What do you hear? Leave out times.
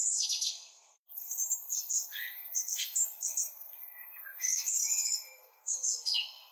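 Small birds chirping and calling in quick, varied high notes, one busy chorus of twitters and short downswept calls.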